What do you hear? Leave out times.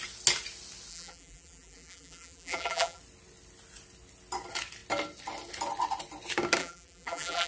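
Oil sizzling faintly under battered sweet potato slices in a nonstick frying pan.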